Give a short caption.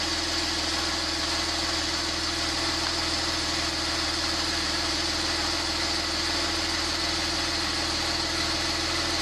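Porsche 911 Turbo (991) 3.8-litre twin-turbo flat-six idling steadily, heard from inside the cabin, warming up on fresh oil after an oil change.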